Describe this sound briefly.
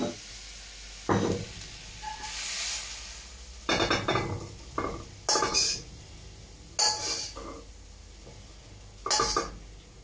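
Slotted metal spatula scraping and knocking against a steel wok as stir-fry is scraped out of it, with light sizzling.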